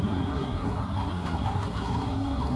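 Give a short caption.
Steady road traffic noise.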